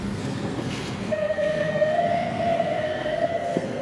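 A single long held note starts about a second in, drifts slightly higher and then steps down lower near the end. It sounds over a low background murmur in a large reverberant room.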